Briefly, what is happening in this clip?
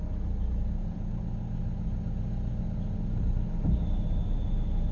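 Tracked excavator's diesel engine running steadily under load as the machine travels, heard from inside the operator's cab, with a few faint knocks.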